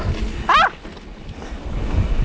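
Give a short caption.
Mountain bike tyres rumbling over a dirt trail at speed, with wind on the microphone and the bike rattling.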